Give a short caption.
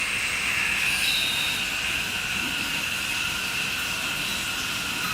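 Tap water rushing through a filter pump (water aspirator) into the sink, drawing suction for vacuum filtration through a Büchner flask: a steady hiss.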